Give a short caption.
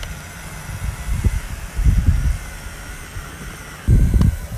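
Small electric motor and gearbox of a radio-controlled off-road truck whining faintly under load as it tows a trailer through mud, over a steady hiss with scattered small ticks. A few short low thumps come and go.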